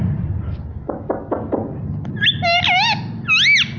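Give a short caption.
Indian ringneck parakeet giving short high chirps that drop sharply in pitch, and a few high wavering squawk-like calls.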